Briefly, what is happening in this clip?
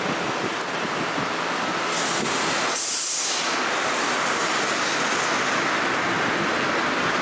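Toyohashi Railroad Mo 3200-type streetcar rolling slowly away from its stop over street-running track, a steady running noise.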